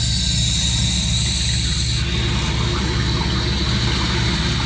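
Toilet tank refilling through a newly fitted Fluidmaster fill valve as the water supply is turned back on: a steady hiss of water that eases a little about two seconds in, over a low rhythmic hum.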